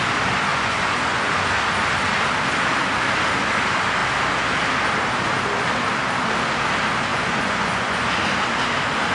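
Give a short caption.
Model trains running on a layout: a steady whirring hum of the small locomotive motors and wheels rolling on the track.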